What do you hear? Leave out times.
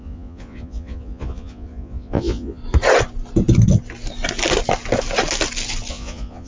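Trading-card box and pack wrapping being torn open by hand, in irregular bursts of tearing and crinkling.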